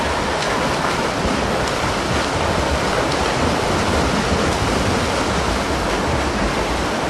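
Steady splashing and churning water from several swimmers swimming freestyle together in a pool.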